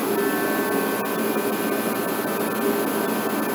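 Craftsman torpedo-style kerosene heater running: the steady rushing drone of its fan-forced burner, with a faint steady whine above it.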